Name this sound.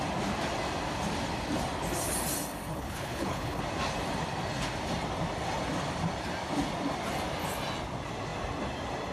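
passenger train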